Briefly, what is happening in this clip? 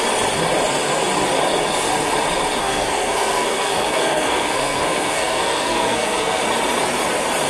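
Steady whirring and rattling of scale hydraulic RC construction machines at work: hydraulic pumps and small electric drive motors running, with no break or change.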